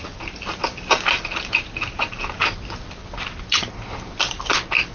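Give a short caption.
A person chewing and biting into spicy oven-roasted chicken, close to the microphone: irregular crunches and wet mouth clicks.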